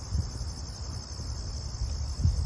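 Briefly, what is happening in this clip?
Insects, likely crickets, trilling steadily in a high, finely pulsing chorus.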